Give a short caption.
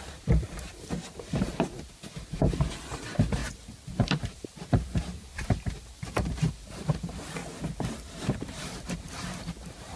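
Plastic fasteners of an Audi A2's tailgate trim panel popping into their holes as the panel is pressed on by hand: a long irregular run of sharp pops and knocks.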